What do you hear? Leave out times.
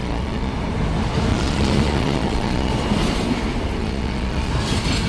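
Diesel freight train passing through.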